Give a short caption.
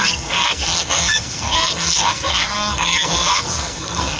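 A flock of domestic geese honking, with many calls overlapping.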